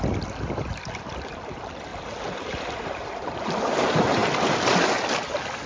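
Shallow water rushing and washing over rocks, swelling a little past the middle, with wind buffeting the microphone.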